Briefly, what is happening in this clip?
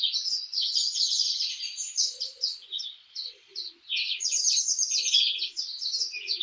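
A chorus of several songbirds singing at once, dense overlapping high chirps and trills with hardly a pause.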